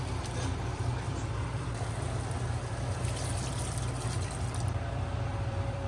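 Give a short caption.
A spatula stirring pork, tomato and onion in a pot, with a few knocks against the pot early on.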